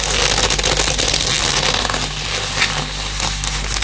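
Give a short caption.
Leather gloves rubbing against each other as the gloved hands are wrung and flexed: a soft rubbing, scraping noise of leather on leather that comes and goes.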